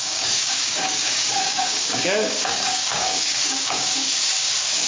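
Bacon, shallots and garlic sizzling in hot oil in a non-stick pan on high heat, while a wooden spatula stirs them, scraping and knocking against the pan in irregular clicks.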